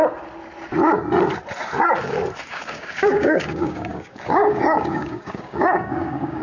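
Canine barking: loud barks about once a second, with shorter yelps in between, between a Kangal and wolves facing each other through a wooden fence.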